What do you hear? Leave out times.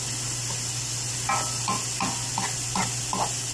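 Wooden spatula stirring diced vegetables in a frying pan, knocking and scraping on the pan in irregular clicks, over a steady sizzle of vegetables sautéing in butter.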